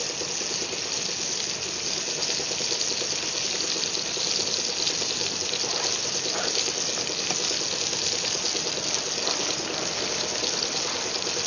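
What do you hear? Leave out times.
Thick slices of meat sizzling steadily in a cast-iron skillet on top of a wood-burning tent stove, a continuous high hiss with scattered small pops.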